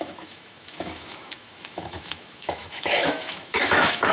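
Kitchen knife cutting through a ball of pizza dough on parchment paper: a few faint soft scrapes, then louder rustling and crinkling of the paper and dough being handled in the last second and a half.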